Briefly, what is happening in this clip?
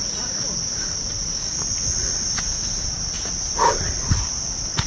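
Steady, unbroken high-pitched insect drone.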